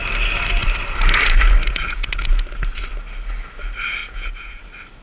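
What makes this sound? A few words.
skis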